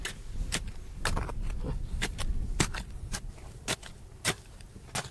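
A hand digging tool striking and scraping at rock and gravel in a mine, sharp hits coming roughly twice a second, over a steady low rumble.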